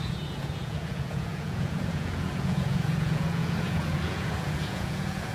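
Steady low mechanical rumble, with no distinct knocks or chops standing out.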